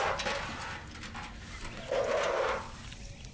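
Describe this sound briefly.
Cookware and utensils being handled, about five separate clinks and knocks of metal and glass, the loudest two ringing briefly.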